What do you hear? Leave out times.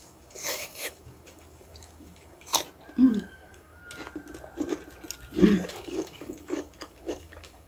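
A person chewing bites of a soaked (pickled) apple close to the microphone.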